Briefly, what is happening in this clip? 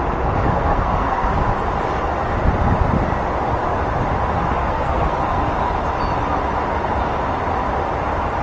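Birds calling in the background.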